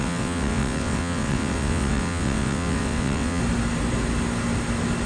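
Steady even hiss with a constant low hum underneath, unchanging throughout.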